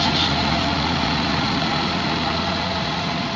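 Massey Ferguson 385 tractor's diesel engine running steadily at low revs, getting fainter near the end as the tractor pulls away.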